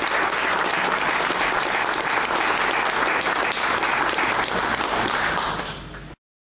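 Audience applauding, a dense run of many hands clapping, which fades and then cuts off abruptly to silence near the end.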